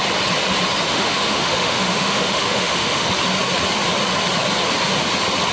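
Small waterfall on a mountain stream splashing into a rock pool: a steady, even rush of falling water.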